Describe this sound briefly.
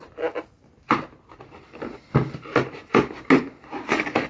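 Cardboard box of aluminium foil being handled and opened, with the foil roll pulled out and the foil crinkling and rustling.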